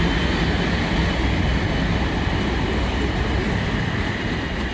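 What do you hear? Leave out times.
Class 56 diesel-electric freight locomotive passing at speed with a train of engineering wagons.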